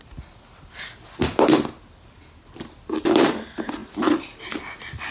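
Plastic TV remote knocking on a wooden floor as a toddler handles it: two sharp knocks about two seconds apart, with softer handling sounds after.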